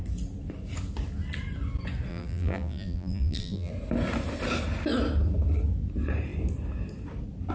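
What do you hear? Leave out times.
Close-up chewing of noodles and canned corn kernels, with scattered sharp clicks of a metal spoon and fork against the tin can and the cup.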